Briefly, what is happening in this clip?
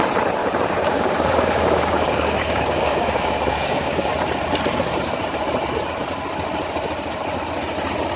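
Yamaha XT660's single-cylinder engine running steadily as the motorcycle rides slowly along a dirt road.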